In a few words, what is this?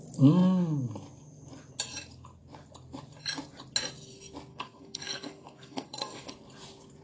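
cutlery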